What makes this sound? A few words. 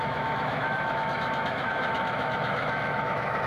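level crossing alarm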